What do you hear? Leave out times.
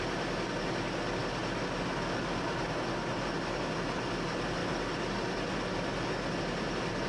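Steady road-traffic noise with car engines idling at a closed level crossing.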